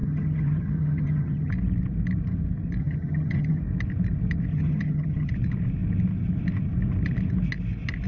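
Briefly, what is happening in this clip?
Steady low rumble of wind buffeting a bicycle-mounted camera's microphone while riding on a wet road.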